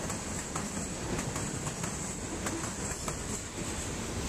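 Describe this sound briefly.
Freight train cars rolling past close by: a steady rumble of steel wheels on rail, with frequent sharp clicks as the wheels cross rail joints.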